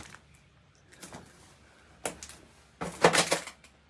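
Footsteps on a floor strewn with broken wood boards and plaster debris: a few scattered crunches and knocks, then a louder, longer crunching clatter about three seconds in.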